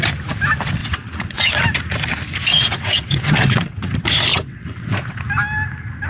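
Cardboard packaging being handled as an inner tray is slid out of its box sleeve, a run of rustles and scrapes in the middle. Geese honk repeatedly near the end.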